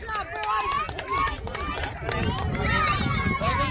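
High-pitched children's and spectators' voices calling and chattering without clear words, with a few sharp claps in the first second and a low rumble in the second half.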